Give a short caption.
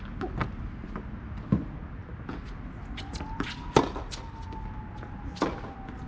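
Tennis rally on a hard court.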